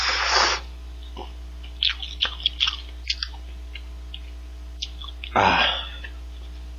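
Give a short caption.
A person slurping instant ramen noodles and chewing close to a microphone.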